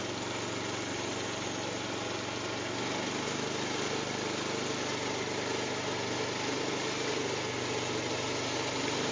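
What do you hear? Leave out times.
Woodland Mills HM122 portable bandsaw mill cutting a log: its gas engine runs steadily under load while the band blade hisses through the wood.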